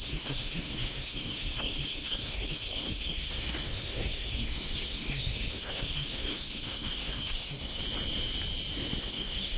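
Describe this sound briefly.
Steady, high-pitched chorus of insects shrilling.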